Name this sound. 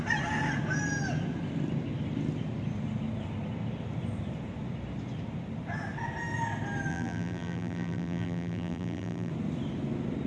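rooster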